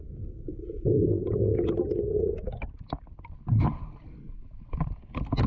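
Water sloshing and gurgling against a camera held underwater, with a stretch of bubbling early on and several sharp knocks and low thumps in the second half.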